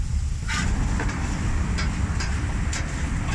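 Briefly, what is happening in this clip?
Metal spatula scraping and tapping on a steel taco griddle with a few sharp clicks, over a faint sizzle of meat frying and a steady low rumble.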